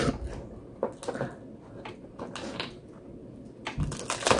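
Crab leg shells cracking and crackling as they are broken open by hand: scattered sharp clicks, with a louder cluster of cracks near the end.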